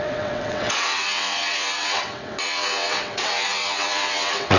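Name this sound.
spray gun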